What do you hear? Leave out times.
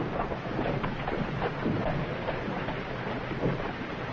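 Hoofbeats of several horses cantering on a dirt street, a dense clatter over a low rumble, thinning and getting quieter as the horses slow and pull up.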